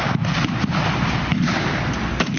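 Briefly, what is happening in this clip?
World War II reenactment gunfire from rifles and machine guns firing blanks: many sharp shots at irregular intervals, some in quick runs, over a constant low rumble.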